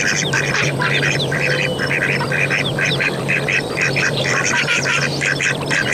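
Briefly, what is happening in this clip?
A flock of domestic ducks quacking and chattering in rapid, overlapping calls.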